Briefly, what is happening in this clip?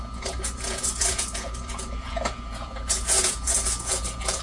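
Jindo dog eating dry kibble from a stainless steel bowl: rapid, irregular crunching and kibble clicking against the metal, with a steady hum underneath.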